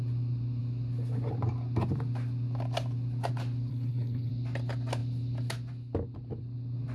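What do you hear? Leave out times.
Cordless Porter Cable 18-volt tools run off a 20-volt lithium battery through an adapter.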